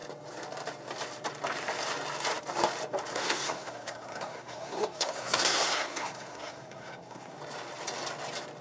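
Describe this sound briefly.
Nylon fabric of a BCA Float avalanche airbag pack rustling and crinkling as the deflated airbag is folded and stuffed back into its compartment, with irregular scuffs and handling noise.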